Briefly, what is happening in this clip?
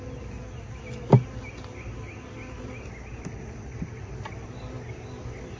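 Honey bees buzzing steadily around an open hive box.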